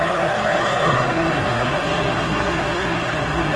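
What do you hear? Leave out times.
Farm tractor's diesel engine revving under load as it drives through deep mud.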